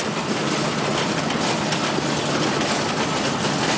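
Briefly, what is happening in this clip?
Mototaxi (three-wheeled motorcycle taxi) driving along a road: its small engine running under a steady, loud rush of wind and road noise.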